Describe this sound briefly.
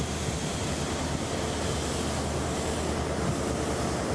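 InterCity 125 (HST) diesel train running past and away.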